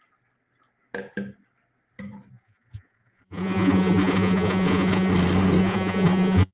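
Electric countertop blender running, blending mango pieces and milk into juice: a loud, steady motor hum for about three seconds that stops abruptly. A few short knocks come before it.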